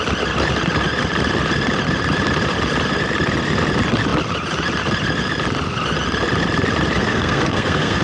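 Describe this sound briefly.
RC car driving at speed.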